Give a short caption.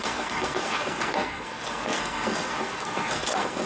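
A few sharp clicks and knocks of hands working on a model jet's fuel line and airframe.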